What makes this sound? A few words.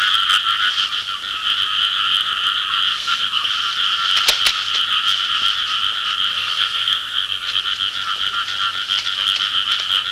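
frogs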